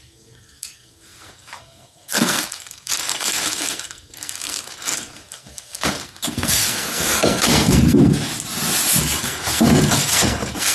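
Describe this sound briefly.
A cardboard box being opened and unpacked by hand: flaps pulled open, a paper manual and a foam packing insert rustling and scraping against the cardboard in irregular bursts.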